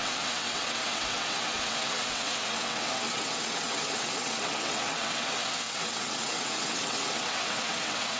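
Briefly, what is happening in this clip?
Solid-state Tesla coil running at full power, its spark arcing continuously from the breakout point to a grounded wire with a steady, harsh electrical buzz.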